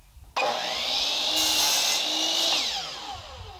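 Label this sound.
miter saw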